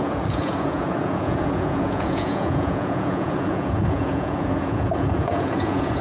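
Dry-roasted whole spices (cumin and carom seeds, black peppercorns, black cardamom pods and cloves) sliding off a tray into a stainless steel grinder jar: a steady pattering rattle of seeds and pods on the metal, with a couple of sharper clicks near the end.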